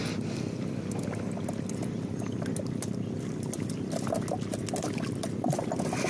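Small river fishing boat: a steady low rumble, then, about halfway through, a run of short knocks and splashes against the hull, loudest near the end.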